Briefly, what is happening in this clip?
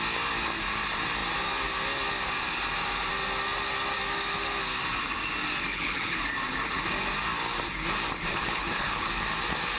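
Dirt late model race car's V8 engine running hard at racing speed, heard from inside the cockpit.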